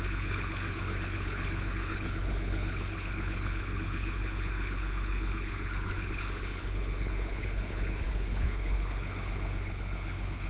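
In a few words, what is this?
motorboat engine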